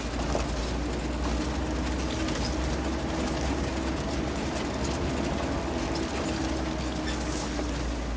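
Kia 4x4 driving over a rocky gravel track, heard from inside the cabin: a steady low rumble with a faint engine hum and the crunch and rattle of tyres on loose stones.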